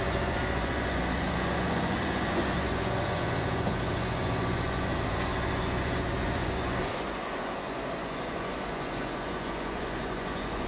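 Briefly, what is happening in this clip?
Bus engine drone and road noise heard from inside the passenger cabin.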